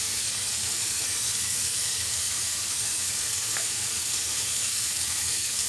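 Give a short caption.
Beef rib pieces sizzling steadily as they fry in hot oil and spice paste in a stainless steel pot.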